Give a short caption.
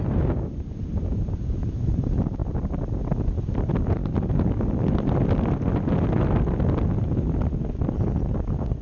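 Wind buffeting an action camera's microphone in paragliding flight, a loud, gusty rush that swells and eases.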